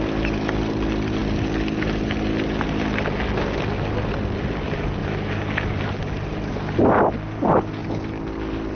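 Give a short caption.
Mountain bike rolling down a gravel trail, heard from a helmet camera.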